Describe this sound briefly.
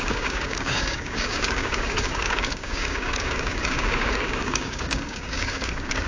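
Mountain bike riding downhill on a dirt trail: wind buffeting the GoPro's microphone, with tyre rumble and many small clicks and rattles from the bike over rough ground.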